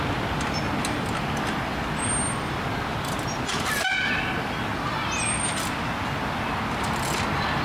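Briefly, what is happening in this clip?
A trials bike hopping on a wooden cable spool: a few sharp knocks with a brief ring as the wheels land.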